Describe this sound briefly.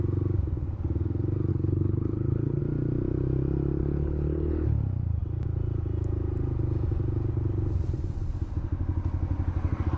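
Motorcycle exhaust running loud with the dB killer removed, as the bike is ridden on the throttle. The engine note climbs in pitch and dips off briefly several times.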